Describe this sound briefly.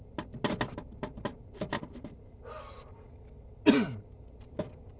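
Irregular metal clunks, taps and knocks as an alternator is worked down into its mount in the engine bay.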